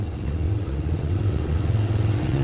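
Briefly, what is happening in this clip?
A motor vehicle's engine running nearby, a steady low hum that grows gradually louder as it approaches.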